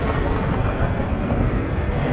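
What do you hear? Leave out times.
Inmotion V10F electric unicycle rolling along an asphalt path, with steady wind and tire noise on the rider's microphones.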